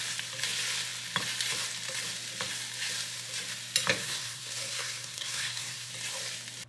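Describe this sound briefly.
Diced chicken breast and vegetables sizzling in a ceramic-coated frying pan as a spoon stirs them, with sharp clicks and scrapes of the spoon against the pan.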